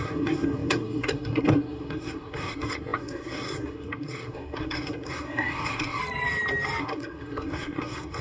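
A metal spoon scraping and stirring glazed walnut pieces around a nonstick frying pan, a rasping rub with a few small clicks. One sharp knock about one and a half seconds in.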